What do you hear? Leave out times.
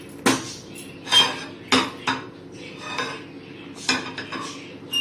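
Metal clinks and knocks of a flat metal tawa being handled on a gas stove's burner grate as oil is spread across it, about seven irregular strikes, some with a brief high ring.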